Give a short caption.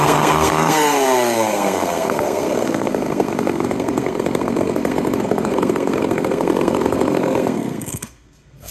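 Kioritz ECHO 302 two-stroke chainsaw on a test run: the throttle is blipped again and again.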